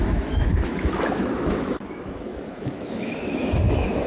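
Shallow creek water running over stones, with a few light clicks and knocks of handling. The sound drops suddenly about halfway through, then slowly rises again.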